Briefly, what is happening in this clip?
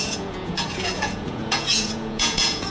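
Steel spoon scraping and knocking against a non-stick kadhai as fried gond is scraped out into a steel bowl.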